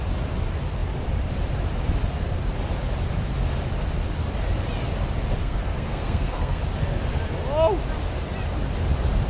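Wind buffeting the microphone over the steady rush of water in a boat's wake, with one short rising-and-falling call about eight seconds in.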